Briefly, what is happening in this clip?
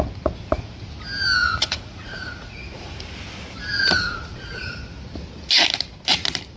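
Sticky tape pulled off the roll and torn, sealing a stingless bee hive box.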